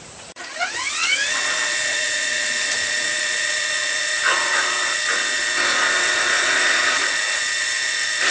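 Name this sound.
milling machine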